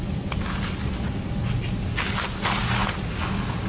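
Handling noise as suture is pulled and knotted with a needle holder: a faint click about half a second in and a cluster of rustling scrapes from about two to three seconds in, over a steady low hum.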